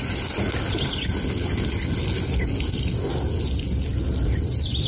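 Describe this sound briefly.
Water spraying from a plastic watering can's sprinkler rose onto bare soil, faint and steady.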